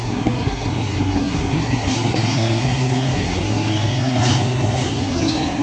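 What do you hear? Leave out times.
A steady low mechanical hum, like a motor running nearby, with faint short clicks of a kitten chewing a scrap of food.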